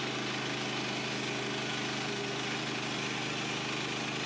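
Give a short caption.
Sawmill engine running steadily at a constant speed.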